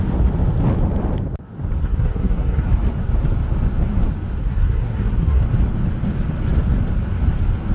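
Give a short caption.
Wind buffeting the microphone of a camera on a road bike ridden at speed, with road noise beneath.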